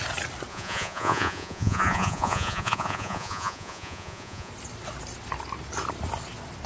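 An English bulldog puppy and an adult English bulldog play-wrestling, mouthing at each other with throaty dog noises and scuffling on the cot. The loudest, deepest stretch comes about two seconds in.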